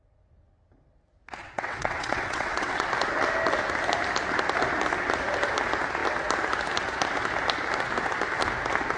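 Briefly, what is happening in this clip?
Concert audience applauding.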